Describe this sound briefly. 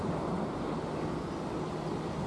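Airbus A321 jet engines at taxi power as the airliner rolls past.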